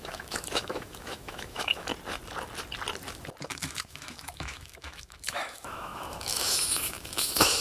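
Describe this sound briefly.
Close-miked eating: crunching bites of crispy fried chicken and wet chewing of saucy rice cakes, fish cake and noodles, in irregular clusters of crackling bites.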